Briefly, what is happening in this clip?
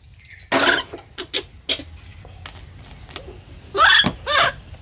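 Baby monkey squealing in short bursts, hungry and begging for its milk bottle.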